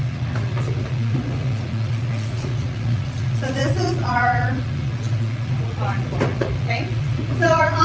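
Scattered, indistinct talk from women in a small room over a steady low hum.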